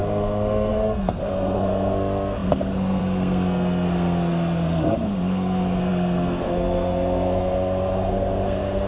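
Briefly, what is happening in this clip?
Honda CB650R's inline-four engine under way.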